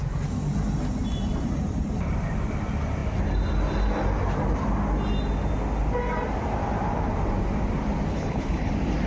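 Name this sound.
traffic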